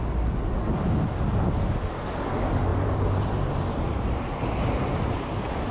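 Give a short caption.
Wind buffeting the microphone in gusts, a low rumble that swells and fades, over a steady hiss of rain on a wet street.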